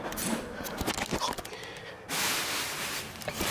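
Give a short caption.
Handling noise from a phone being moved around while it records: scattered clicks and bumps.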